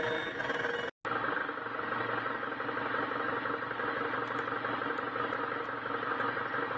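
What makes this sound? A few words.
vehicle engine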